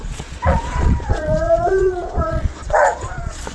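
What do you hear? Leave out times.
Large livestock guardian dogs howling in long wavering notes, several pitches at once.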